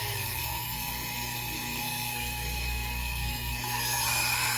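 Dremel rotary tool running a polishing wheel with polishing compound against a model locomotive's metal wheel: a steady whine whose pitch dips and rises as the tool is worked around the wheel. It grows louder near the end.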